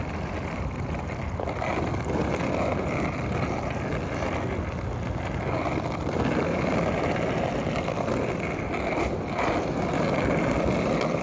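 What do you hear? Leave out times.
Penny board wheels rolling over asphalt: a steady rolling rumble with a click or knock now and then as the wheels cross cracks.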